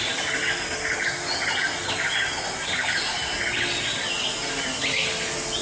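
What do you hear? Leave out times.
Small birds chirping in quick runs of short notes, over a steady high hiss.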